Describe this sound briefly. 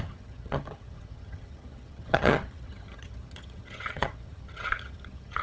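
Vintage Meccano parts being handled: metal strips and small parts clinking and tapping against each other and the bench.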